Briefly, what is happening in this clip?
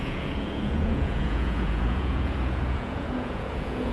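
Yamaha FJR1300A's inline four-cylinder engine running at idle, with a steady low rumble that swells louder a few times.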